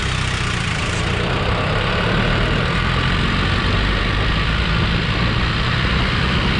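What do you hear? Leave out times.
Mahindra Arjun 555 tractor's diesel engine running steadily at full throttle while driving on the road, heard close up from the seat beside the driver.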